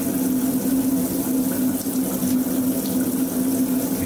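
Water running steadily from a tap, with a steady low hum under it.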